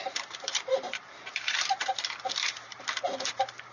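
Timing chain and chain guide of a Toyota 5.7 V8 clinking and rattling as the guide is worked and slid into place by hand: a quick irregular run of light metallic clicks and jingles.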